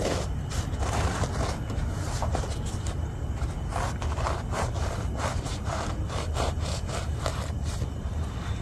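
A Wüsthof Classic serrated knife sawing through a croissant's crisp, flaky crust: a run of short scraping strokes, quickest in the second half, over a steady low rumble.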